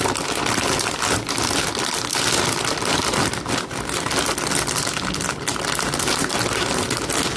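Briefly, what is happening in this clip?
Plastic packaging of a pair of rubber cleaning gloves crinkled and crumpled in the hands, continuously and loudly.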